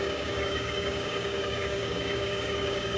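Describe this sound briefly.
Milling machine spindle motor running steadily with a constant whine while the cutter takes a light cut around a conrod's big end as the work is turned on a rotary table.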